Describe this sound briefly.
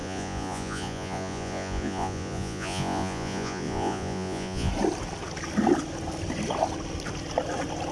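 Water lapping and trickling around a paddled kayak, with small irregular splashes and drips from the paddle.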